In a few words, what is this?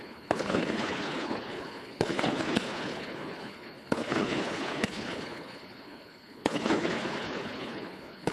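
firework cake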